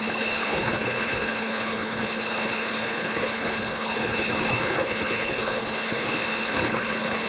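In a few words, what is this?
hand mixer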